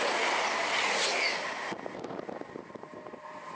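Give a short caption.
CrossCountry Voyager diesel multiple unit passing through a station at speed.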